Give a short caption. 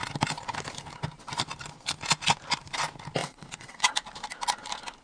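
Hands handling an LED light's junction box and its wires.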